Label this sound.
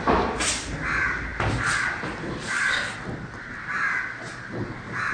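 crow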